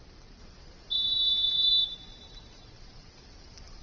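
Referee's whistle: one steady, shrill blast about a second long, signalling the set piece to be taken.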